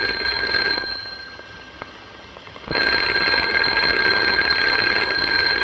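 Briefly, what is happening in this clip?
Black desk telephone's bell ringing in two rings.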